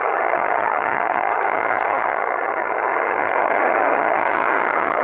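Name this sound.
aircraft engine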